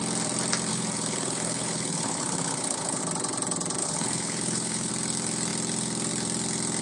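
Small brass double-acting oscillating model steam engine running steadily on compressed air, its beat even, with a single click about a second in. Its note wavers for a couple of seconds in the middle.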